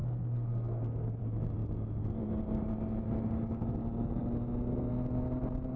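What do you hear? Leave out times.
Motorcycle engine running at highway speed, heard from on the bike itself.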